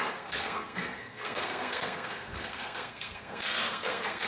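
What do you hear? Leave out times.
A plastic treat bag crinkling and rustling as it is handled in uneven stretches.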